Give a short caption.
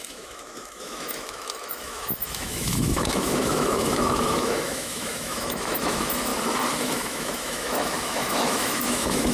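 Mountain bike riding fast down a dirt trail: tyres rolling over the ground, with the bike rattling and knocking over bumps.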